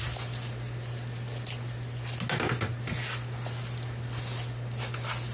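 Light rustling of dry raffia being handled and tied, with a short clatter of metal scissors set down on a tabletop a little under two and a half seconds in, over a low steady hum.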